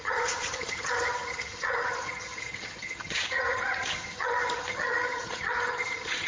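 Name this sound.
dog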